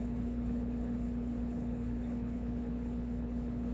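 Steady room hum with one constant low tone and a low rumble beneath it, unchanging throughout.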